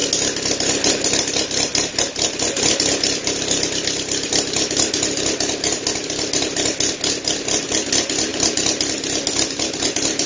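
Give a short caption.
ROTO 170 cc horizontally opposed four-cylinder four-stroke model aircraft engine turning a 30 x 12 wooden propeller.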